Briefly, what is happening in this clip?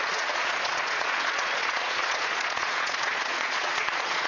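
Many wedding guests applauding together, a dense, steady patter of clapping hands.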